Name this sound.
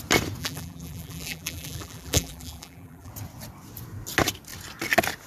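firewood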